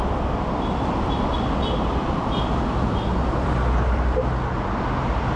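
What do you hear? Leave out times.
Steady city road traffic: a continuous wash of car engine and tyre noise from passing vehicles on a busy street.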